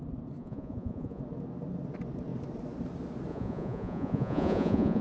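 Steady rushing noise heard from inside a car cabin, growing louder over the last second and a half.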